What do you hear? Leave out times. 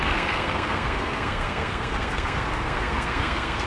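Steady rain falling.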